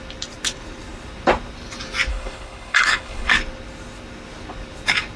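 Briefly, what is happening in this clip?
Off-camera handling noises: a scattered series of light taps, clicks and short rustles as small objects are picked up and set down.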